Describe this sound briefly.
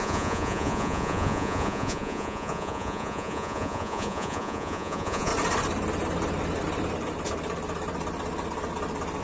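Swaraj tractor's diesel engine running steadily, heard from the driver's seat, with a few brief rises in level.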